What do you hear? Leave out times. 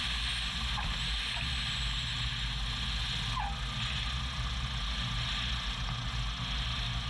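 Single-engine propeller plane's piston engine running steadily at low power, mixed with a loud rush of airflow over an outside-mounted camera, through the final approach, touchdown and rollout on the runway.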